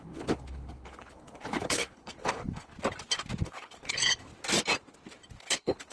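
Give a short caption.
Tools and equipment being shoved around and set down on a concrete floor: irregular knocks, clunks and clatters of metal and plastic objects with short pauses between.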